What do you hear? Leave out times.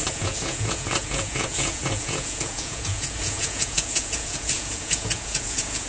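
Bamboo rat gnawing and crunching a piece of plant.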